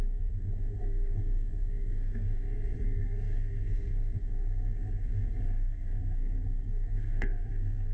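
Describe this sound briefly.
Jeep Wrangler JK Rubicon engine and drivetrain running at low speed off-road, a loud, steady low rumble.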